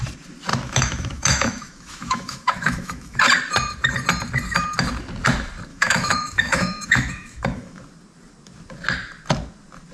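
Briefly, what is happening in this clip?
Scattered clinks and knocks of metal tools and hardware being handled, short sharp strikes, some ringing.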